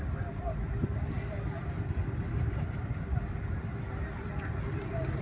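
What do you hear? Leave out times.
Boat engine running with a steady drone and hum as a sightseeing boat moves off through the harbour. Wind buffets the microphone, and there are faint distant voices.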